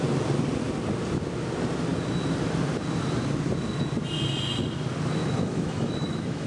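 Riding on a motorbike in city traffic: a steady engine hum under road noise and wind buffeting the microphone. A brief high beep sounds about four seconds in.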